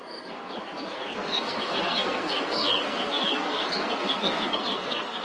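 Songbirds chirping in a rapid run of short, high, mostly falling notes over a steady background rumble of city noise.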